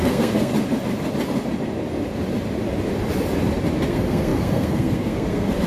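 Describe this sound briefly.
Freight train cars rolling past on steel wheels and rail: a steady, continuous rolling noise of a long mixed freight train of well cars, tank cars and autoracks.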